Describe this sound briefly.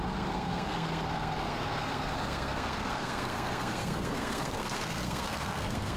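BMW M4 Competition's twin-turbo straight-six, still on its stock exhaust, running steadily as the car drives along the road, with a hiss of tyre and road noise.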